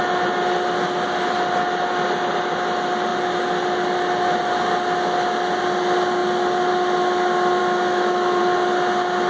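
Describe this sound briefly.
Valmet 603S feller buncher's diesel engine running steadily.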